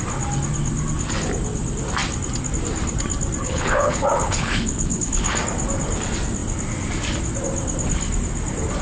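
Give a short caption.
Crickets chirring steadily in a high, pulsing trill, with irregular footsteps on concrete pavement.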